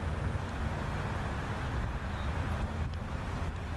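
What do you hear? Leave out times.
Steady road-traffic noise: a continuous low rumble with a hiss of tyres over it.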